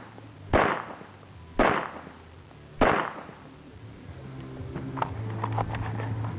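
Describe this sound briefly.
Glock .45 ACP pistol shots.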